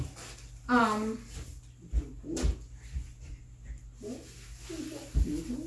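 A short vocal sound about half a second in, then scattered soft low knocks and faint murmuring.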